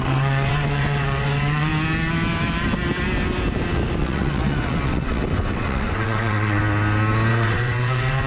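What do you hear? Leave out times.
IAME KA100 kart engine, a 100cc two-stroke, heard onboard while lapping a track: the engine note climbs as it revs out along the straights and drops back in the corners, over and over, at a steady high level.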